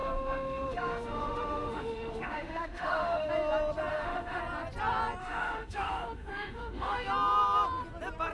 Occupy Brussels, Boulevard Baudouin, Bella Ciao
City of Brussels, Belgium, October 2011